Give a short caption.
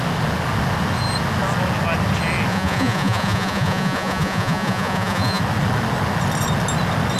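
Steady outdoor background noise with faint, distant voices and occasional faint dog barks and yips.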